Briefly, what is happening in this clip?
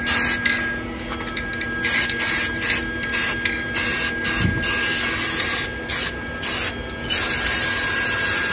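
Aerosol spray-paint can hissing in many short on-off bursts.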